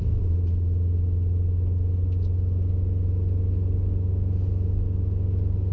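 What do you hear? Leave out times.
Subaru WRX STI's turbocharged 2.5-litre flat-four through a stage 3 turbo-back exhaust, heard from inside the cabin while driving: a loud, low, steady exhaust rumble.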